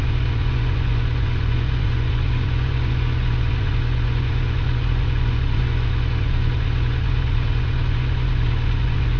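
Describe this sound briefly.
2023 Kawasaki Z900 SE's inline-four engine through a MIVV MK3 carbon slip-on exhaust, idling steadily.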